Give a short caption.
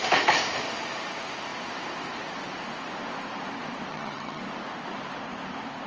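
Keio 1000 series electric train pulling out of the platform: its traction motors whine in several tones that rise in pitch as it speeds up.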